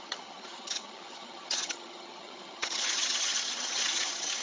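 Stick (electrode) arc welding on steel plate: a few short scratches and taps of the electrode as the arc is struck, then, about three seconds in, the steady crackling hiss of the arc as a weld is run.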